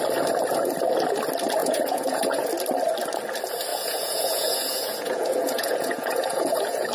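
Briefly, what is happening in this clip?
Underwater bubbling and water noise, muffled through a compact camera's underwater housing, typical of scuba divers' exhaled regulator bubbles.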